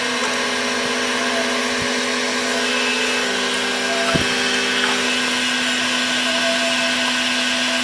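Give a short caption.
Electric pottery wheel motor running with a steady hum and whine, its pitch shifting slightly now and then as the speed changes, while the wheel spins a 4.5 kg lump of porcelain being thrown.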